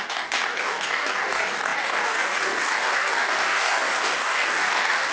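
Audience applauding a punchline: a few separate claps at first, then dense, even clapping that holds steady.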